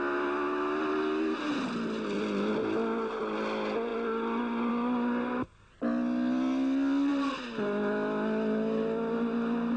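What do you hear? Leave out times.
Rally car engine running hard at high revs.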